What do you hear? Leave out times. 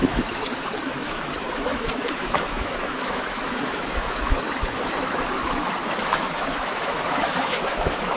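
Stream water running steadily over rocks.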